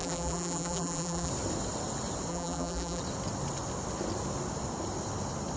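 Steam hissing steadily out of the opened drain of a brass displacement lubricator on a steam line under boiler pressure, as the lubricator is blown down before being filled with cylinder oil. It is a high hiss that eases slightly over the seconds.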